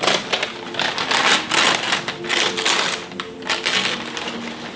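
Gift wrapping paper rustling and crinkling in irregular crackly bursts as a present is unwrapped by hand.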